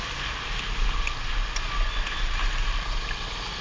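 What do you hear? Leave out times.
Motorcycle riding through traffic: steady engine and road noise with wind on the microphone.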